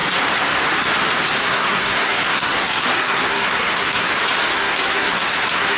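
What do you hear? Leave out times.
H0-scale (1:87) model train, a long rake of Eurocity coaches, rolling along the layout's track: a steady rushing hiss of wheels on rails with scattered sharp clicks.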